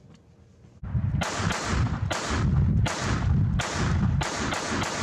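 A Glock 44 .22 LR pistol firing a rapid string of shots, about two a second, starting about a second in.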